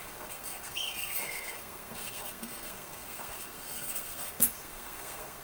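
Marker pen writing on chart paper: faint scratching strokes, a short high squeak about half a second in, and a sharp tap near the end.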